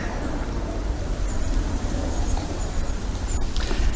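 Wind buffeting the microphone outdoors, a steady low rumble, with light handling noise from the camera held close and a faint click near the end.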